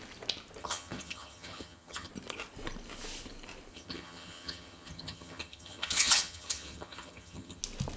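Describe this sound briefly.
Close-miked eating: chewing and biting into dry flatbread and curry, with wet mouth smacks and small clicks throughout.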